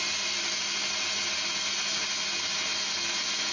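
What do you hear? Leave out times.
Citizen K12E VIIP Swiss-type CNC lathe running a machining cycle: a steady hum under a loud hiss with high whining tones that falls away and comes back as the operations change.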